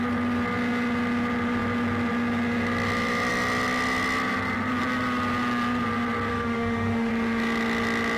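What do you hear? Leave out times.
Suzuki Hayabusa 1300 inline-four motorcycle engine in a race car, running hard at high revs, heard loud from onboard.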